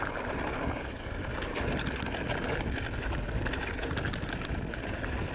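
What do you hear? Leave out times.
Mountain bike rolling fast downhill over rough ground: a dense rush of wind on the microphone mixed with tyre noise and frequent small clicks and rattles from the bike.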